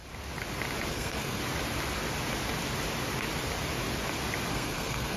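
Heavy rain falling in a steady, even hiss, with a single sharp tick about three seconds in.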